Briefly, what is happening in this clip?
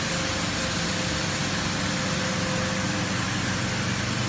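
Single-stage PP/PE film granulator line with agglomerator running: a steady machine hum with a constant hiss over it, unchanging throughout.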